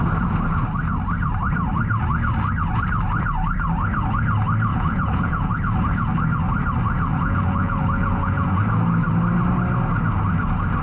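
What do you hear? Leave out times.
Can-Am Maverick X3's turbocharged three-cylinder engine running hard under load, its pitch repeatedly rising and falling with the throttle, with a few brief sharp knocks.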